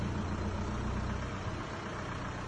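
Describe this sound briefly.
A 1999 Audi A3's engine idling steadily, heard close to a front wheel as the car creeps, with a few light knocks: the clunk under braking that the owner is trying to trace.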